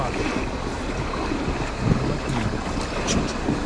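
River water rushing around a raft, with wind buffeting the microphone.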